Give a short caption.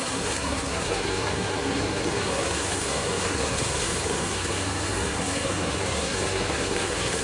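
Tractor engine running steadily under load while a reach-arm flail hedge cutter's head spins and chops through dry grass, with a steady whine over the engine.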